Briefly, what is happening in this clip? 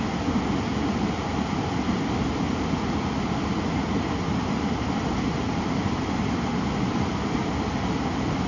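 Small waterfall pouring over a rock ledge into a shallow pool: a steady, even rush of falling water.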